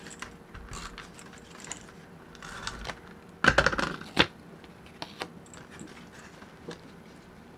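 Paper and card being handled and pressed onto a junk journal page: light taps, clicks and rustles, with a louder burst of paper rustling about three and a half seconds in.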